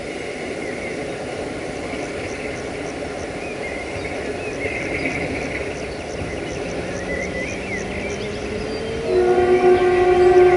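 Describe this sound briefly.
Romanian 060-DA diesel locomotive's horn sounding two long single-note blasts.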